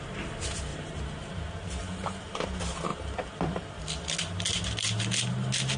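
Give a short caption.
A metal spoon tapping against a plastic food container, with scattered clicks and knocks of jars and lids being handled.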